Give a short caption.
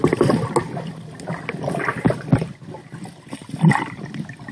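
Muffled underwater sound picked up by a submerged cell phone: water moving and a swimmer's air bubbles, broken by several short sharp knocks against the phone.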